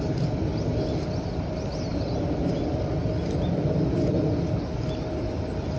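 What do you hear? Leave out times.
Spinning reel being cranked at a slow, steady pace on a lure retrieve.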